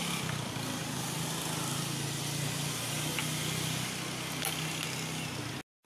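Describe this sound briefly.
A motor engine running steadily in the background, a low wavering hum.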